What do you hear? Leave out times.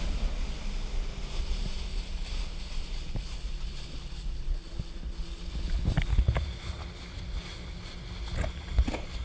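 Wind buffeting the microphone and water rushing past a small boat's hull as it runs across open water.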